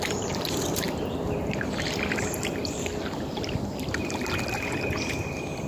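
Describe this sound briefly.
Kayak paddle strokes in calm water: steady splashing and trickling from the blades, with scattered small drips and clicks.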